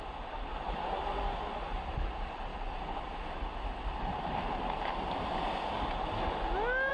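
Surf washing and sloshing over rocks around a canoe, with wind rumbling on the microphone. Near the end a held high tone with overtones comes in.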